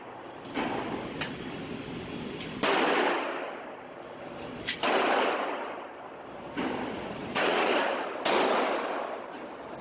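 Handgun shots fired one at a time, about two seconds apart, with softer shots in between. Each crack rings on in the echo of an enclosed indoor shooting range.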